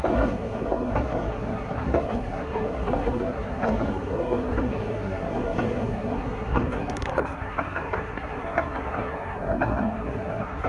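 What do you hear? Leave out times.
Diesel railcar running along the line, heard from the front of the cab: a steady low rumble with wheels clicking over the rail joints.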